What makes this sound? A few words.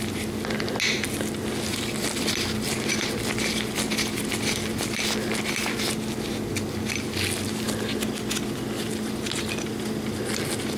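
revolver parts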